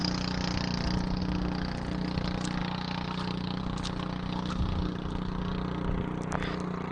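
A small boat engine running steadily, a constant low drone that neither rises nor falls, with wind and water noise and a few faint knocks.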